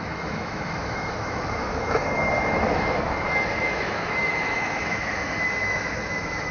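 Roadside outdoor ambience: a steady low rumble of wind and traffic, swelling as a vehicle passes about two and a half to four and a half seconds in, with a thin steady high whine throughout.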